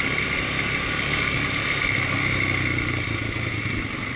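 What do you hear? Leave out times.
Quad bike engine running as it is ridden over a dirt track.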